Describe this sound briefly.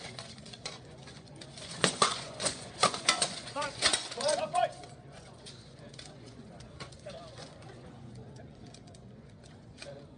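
Armoured combatants' weapons clanking against steel plate armour and a buckler in bursts.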